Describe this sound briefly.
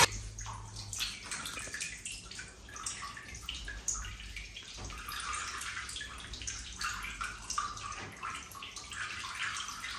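Bathtub tap running in a full stream onto a wet cat being rinsed, with water splashing in the tub.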